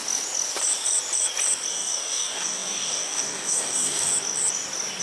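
Crickets chirping: a steady high trill, with a higher chirp repeated in short runs of three or four pulses, and a few faint ticks.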